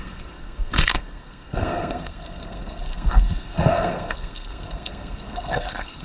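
Sea water sloshing and gurgling around a camera bobbing at the surface, in irregular surges, with one sharp knock or splash about half a second in.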